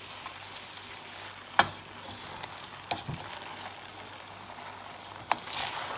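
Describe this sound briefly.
Chicken, vegetables and egg noodles sizzling quietly in a frying pan as they are stirred, with a handful of sharp clicks of the utensil knocking against the pan.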